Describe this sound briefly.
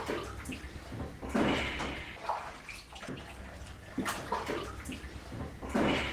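Dishes being washed by hand in a sink of soapy water: water sloshing and splashing as crockery is handled.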